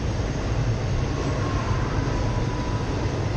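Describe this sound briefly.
A freight train passing, led by two GE ES44C4 diesel-electric locomotives.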